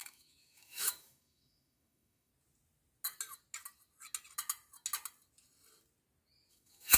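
Stainless steel feeding bowl being handled in its wire ring holder on a parrot cage: light metal clinks and scrapes, a quick run of clinks in the middle, and one sharp, louder metallic clank with a brief ring near the end as the bowl is set back into the ring.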